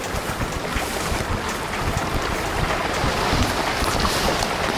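Brush and clothing rustling with footsteps as people push through thick vegetation, over a steady hiss that grows slightly louder toward the end.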